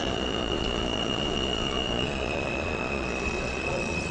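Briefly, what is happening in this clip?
R160 subway train pulling into the station and braking: steel wheels rumbling on the rails with high, steady squealing tones that shift in pitch.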